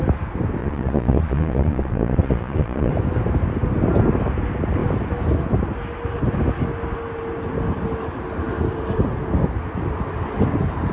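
Regional jet on approach with its landing gear down: a steady jet-engine hum with a faint whine that drops slightly in pitch about halfway through. Wind buffets the microphone throughout.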